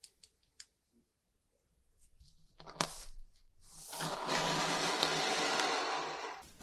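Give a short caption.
Small hard plastic game pieces clicking against each other and the table in a quick series of light taps.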